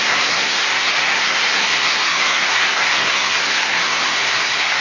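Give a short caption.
N700-series Tokaido Shinkansen train passing through the station at high speed without stopping.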